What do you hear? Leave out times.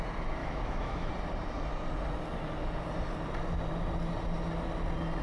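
Wind buffeting the microphone over the rumble of tyres on the road from an electric two-wheeler cruising at steady speed.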